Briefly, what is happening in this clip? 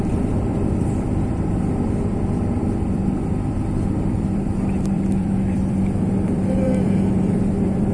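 Steady engine drone and road noise heard from inside a moving road vehicle's cabin, with a strong constant low hum.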